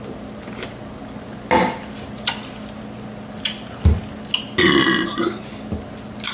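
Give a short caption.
A man belching after gulping carbonated soda.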